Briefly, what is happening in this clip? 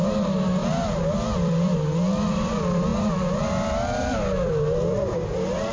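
FPV quadcopter's brushless motors and propellers whining, heard from on board, the pitch rising and falling constantly with the throttle.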